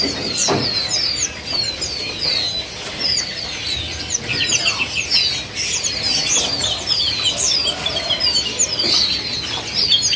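Chorus of many small caged songbirds chirping, with repeated short high notes throughout. About nine and a half seconds in, a faster run of louder notes rises above the rest.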